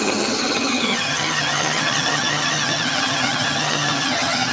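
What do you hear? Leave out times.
Cordless DeWalt right-angle drill boring through a wooden stud with a 3/4-inch auger bit: a few short trigger bursts.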